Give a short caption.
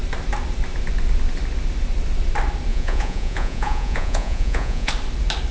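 Table tennis rally: the ball clicking sharply off the paddles and ringing off the table. A few hits come early.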